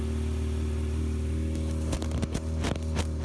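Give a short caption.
Kawasaki ZX-25R's 250 cc inline-four running loud through a Yoshimura R-77 slip-on exhaust.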